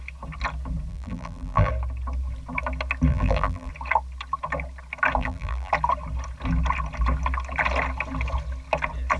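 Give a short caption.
Choppy water splashing and slapping against the hull of a Northeaster Dory sailing along, with a steady low wind rumble on the microphone.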